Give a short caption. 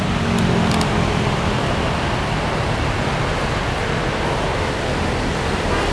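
Steady street traffic: motorbikes and cars passing on the road, with a continuous low rumble.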